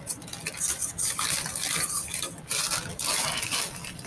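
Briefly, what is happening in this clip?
A plastic zip-top bag rustling and crinkling as potting soil is scooped out of it by hand and dropped into a paper cup, with crumbly patter of the soil.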